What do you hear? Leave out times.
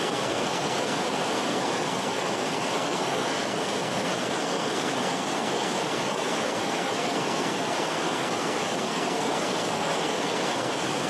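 River water rushing steadily: a continuous, even wash of flowing water.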